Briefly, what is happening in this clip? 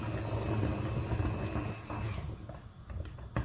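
Immersion (stick) blender running in a pot of pumpkin soup with a whirring whine.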